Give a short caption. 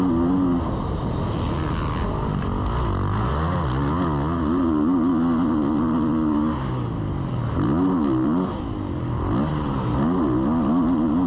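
Motocross bike engine heard from the rider's helmet, revving up and dropping back over and over as the throttle is opened and closed around the track.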